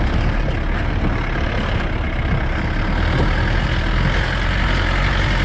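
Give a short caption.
Open off-road jeep driving over a rough dirt track.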